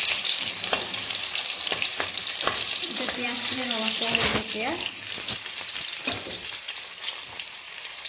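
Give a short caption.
Onions, green chillies, bay leaf and cumin frying in hot oil in a non-stick wok, with scattered light clicks of a spatula against the pan.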